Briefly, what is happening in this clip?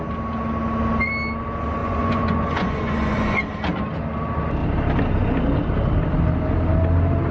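Big John 65-inch tree spade truck running, its engine drone carrying a steady high whine as the hydraulics work the spade.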